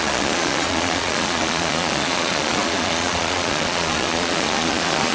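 Electric fan running: a steady rush of moving air with a faint low hum underneath.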